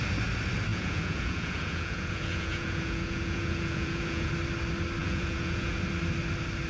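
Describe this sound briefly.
Motorcycle engine running at a steady cruise under heavy wind rush on the microphone.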